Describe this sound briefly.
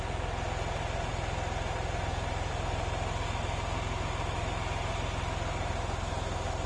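VW Lupo 3L's 1.2 TDI three-cylinder diesel idling steadily, warmed up to operating temperature.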